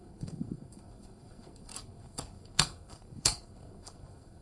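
Sharp plastic clicks and taps as a Blu-ray box set's discs and disc trays are handled, with two louder clicks a little under a second apart past the middle.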